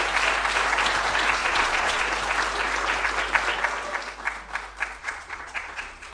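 Audience applauding, dense at first, then thinning out to scattered single claps that die away near the end.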